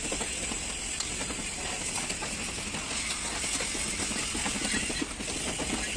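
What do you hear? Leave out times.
Steel truck leaf-spring shackle parts clinking against each other and a metal basin as they are scrubbed by hand in dark oily liquid.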